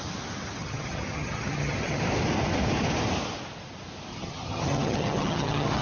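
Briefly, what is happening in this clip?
Small waves breaking and washing up on a sandy beach.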